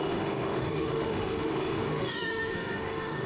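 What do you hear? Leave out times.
Diesel railcar express train idling at the platform, its engines running steadily.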